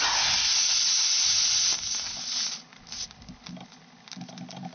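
Air hissing out of a punctured car tyre through the hole being worked with a plug-kit tool, loud and steady, cutting off abruptly about two seconds in. Faint handling and scraping sounds from the tool and tyre follow.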